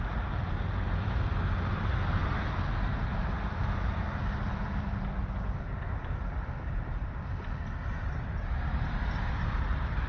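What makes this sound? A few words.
locomotive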